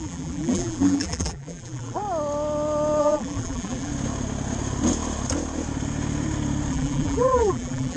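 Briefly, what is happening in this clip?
Dirt bike engine under way on a rough trail, its pitch rising and falling constantly with the throttle.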